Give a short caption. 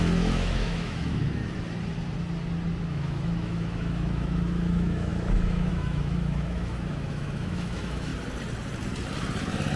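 Night street ambience: motorcycle and car engines running and passing, with people's voices in the background.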